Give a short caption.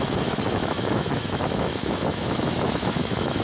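Wind rushing over the microphone of a moving motorcycle, with the engine running underneath and traffic around.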